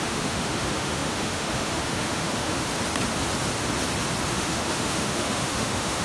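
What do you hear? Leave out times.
Steady, even rushing of falling water.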